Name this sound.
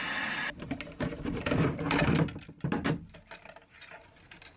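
heat gun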